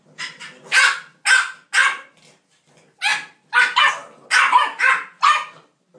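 English bulldog puppies barking in play: a run of short, sharp barks, a pause of about a second, then a second, quicker run.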